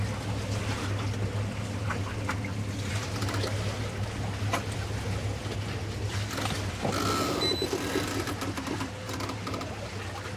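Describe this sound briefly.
Boat engine running at slow idle, a low steady hum, with scattered light knocks.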